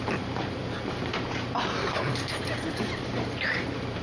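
Shoes stepping, kicking and scuffing on a hard floor during a Charleston dance, a few separate knocks and scrapes over a low steady hum, with a brief high-pitched sound near the end.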